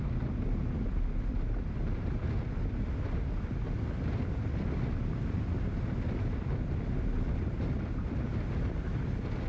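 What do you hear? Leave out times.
Steady wind rumble on the microphone of a camera moving along a wet street, with road noise from the ride underneath.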